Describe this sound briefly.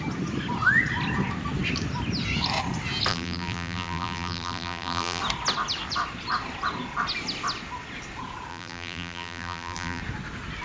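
Egyptian geese calling.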